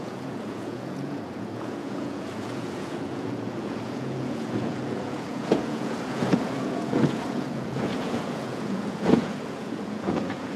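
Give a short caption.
Outboard engines of a Scout 420 LXF center-console boat running steadily through rough inlet waves, over the wash of surf and wind on the microphone.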